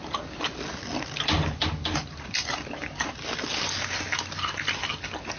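Close-miked chewing of roast pork (lechon), with many irregular wet lip-smacking clicks and a short low hum about a second in.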